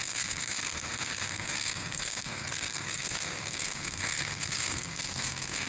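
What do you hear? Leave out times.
Aluminum stick-welding arc (shielded metal arc with an aluminum electrode) crackling and sputtering, its loudness surging unevenly.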